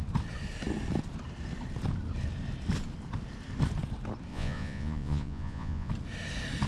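Wind buffeting the action camera's microphone while cycling, a steady low rumble with frequent short clicks and knocks from the ride over the sidewalk. A faint high whine comes and goes about half a second in and again near the end.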